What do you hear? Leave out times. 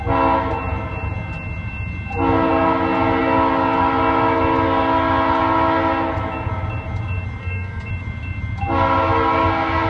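Leslie RS-3L air horn on a Norfolk Southern C40-8W freight locomotive sounding the grade-crossing signal: two long blasts, a short one and a long one.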